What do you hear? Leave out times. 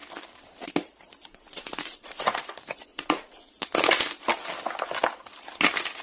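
Blocks of dyed gym chalk being crushed and crumbled by hand: a dense, irregular crunching and crackling.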